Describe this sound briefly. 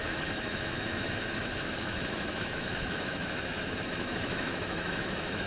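Bell helicopter running, heard from aboard: steady rotor and engine noise with a constant high whine, as it moves low over the airport apron.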